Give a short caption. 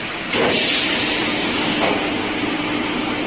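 Stainless-steel filling machine.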